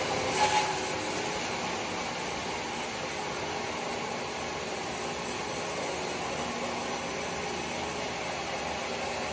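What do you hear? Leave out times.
Band sawmill running and cutting lengthwise through a large squared log: a steady hiss of the blade in the wood over the machine's hum.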